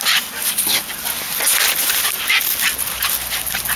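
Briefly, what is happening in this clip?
Small dog yipping and whining.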